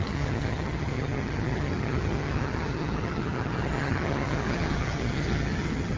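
Steady outdoor street noise: a low rumble and hiss of road traffic mixed with wind buffeting the microphone.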